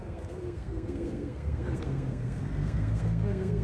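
Street noise: a steady low engine hum from a nearby vehicle, growing stronger about halfway through, with faint voices of passers-by.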